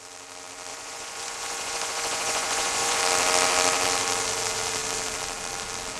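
A steady buzzing drone of many held tones over a high hiss. It fades in, is loudest about halfway through, then slowly eases off.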